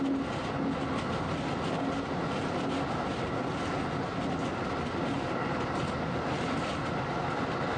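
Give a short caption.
JR Special Rapid electric multiple-unit train running at speed, heard from just behind the driver's cab: a steady rumble of steel wheels on the rails with a constant high hum and scattered clacks over the track.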